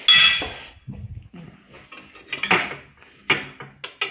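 Steel hand tools clanking on metal: one loud ringing clang about a third of a second in, then a few lighter clinks of a spanner against metal parts.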